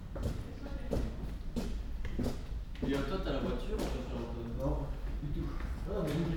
Quartier des Bruyères, Ottignies-Louvain-la-Neuve, Belgique - End of a course
End of a course, students are discussing and go away to the next course.